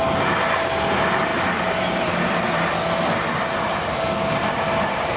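Electric commuter train passing over a level crossing, its wheels and running gear making a steady rush with a thin high whine that falls slowly in pitch as it slows. The crossing's warning bell keeps ringing underneath.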